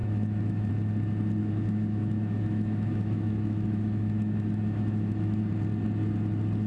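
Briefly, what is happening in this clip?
Single-engine light aircraft's piston engine and propeller running steadily, heard from inside the cockpit.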